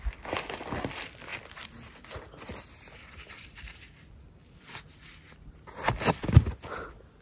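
Irregular crunching and rustling of dry forest floor litter, as from footsteps and hands working through it, with a quiet pause midway and a louder cluster of crunches near the end.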